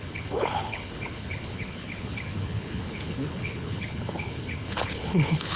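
Night insects, crickets, chirping steadily: a regular chirp about three times a second over a high, unbroken insect trill. About five seconds in comes a sharp knock, then a brief rustle just before the end.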